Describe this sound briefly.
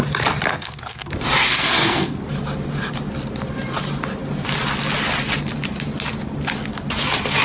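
Packing sounds: rolls of printed adhesive tape clicking and tapping as they are handled, plastic and bubble wrap crinkling, and a cardboard mailer box scraping as it is closed and taped shut. A string of irregular short clicks and rustles.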